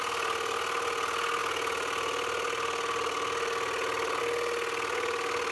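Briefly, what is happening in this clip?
Axminster Trade scroll saw running, its reciprocating blade cutting through a thick wooden block fed by hand.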